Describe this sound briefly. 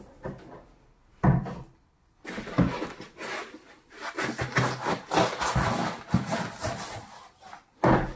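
Cardboard packaging being handled.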